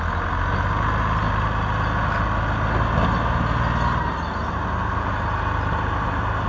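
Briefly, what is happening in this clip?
Farm tractor's diesel engine running steadily under load as it pulls a heavily loaded trolley of earth.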